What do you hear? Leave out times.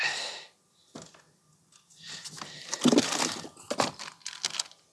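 Handling noise: bursts of crinkling and rustling, like wrapping or a bag being handled, with a few sharp clicks.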